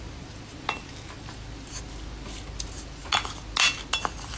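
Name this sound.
slime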